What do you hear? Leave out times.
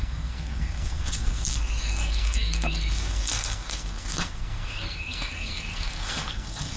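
Clear plastic transfer tape being peeled off a vinyl pinstripe on car paint: faint rustling, crinkling and ticks over a low steady hum.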